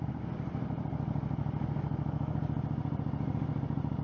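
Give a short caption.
A 2013 Triumph America's 865cc air-cooled parallel-twin engine running as the bike is ridden, heard through the rider's helmet microphone.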